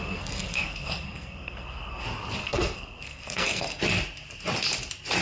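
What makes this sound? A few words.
slime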